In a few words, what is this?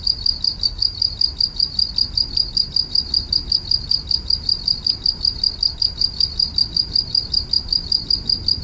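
cricket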